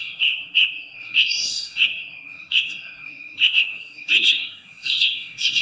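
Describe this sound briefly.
Young yellow-vented bulbul (trucukan) chick calling.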